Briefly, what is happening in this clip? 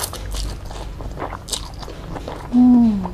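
A woman slurping and chewing fried noodles held up on chopsticks, with wet mouth noises and short sucking slurps.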